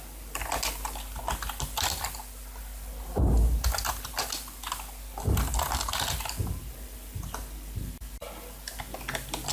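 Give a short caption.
Typing on a computer keyboard: irregular key clicks as code is typed.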